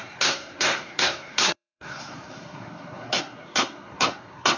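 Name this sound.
hammer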